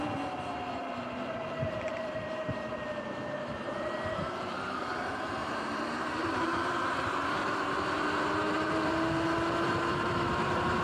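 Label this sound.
electric dirt bike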